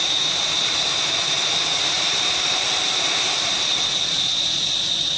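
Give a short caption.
Brushed DC motor from a Milwaukee M18 wet/dry vacuum spinning free on a bench power supply as the voltage is turned up toward 12 volts: a loud, steady high whine over a rough noise that swells and eases as the voltage is adjusted. It sounds terrible, a sign of worn bearings or possibly a worn bushing at the front of the motor.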